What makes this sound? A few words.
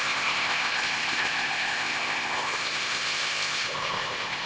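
truck engine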